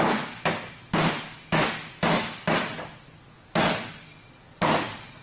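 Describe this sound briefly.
Hammer-and-dolly blows on a dented aluminum fender panel, each strike a sharp ringing metal knock, pounding the dents back out.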